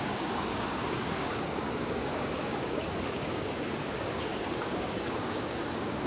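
Steady rush of hot-spring water pouring down the Saturnia thermal cascades.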